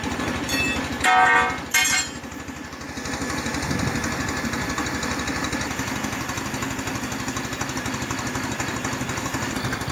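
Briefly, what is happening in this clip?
An engine runs steadily throughout.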